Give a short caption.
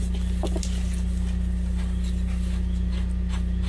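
Steady low hum with a few faint light clicks and taps of hand tools being handled around a motorcycle's rear axle; no loud hammer blows.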